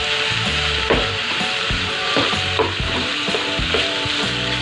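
Chicken gizzards sizzling in a chili spice paste as they are stir-fried in a frying pan, with a spatula scraping and knocking against the pan a few times.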